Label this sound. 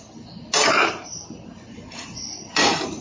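spoon and pan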